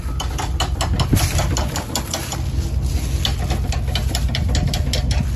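Irregular dry crackling and crunching, several clicks a second: footsteps through dry leaves and twigs, over a steady low wind rumble on the microphone.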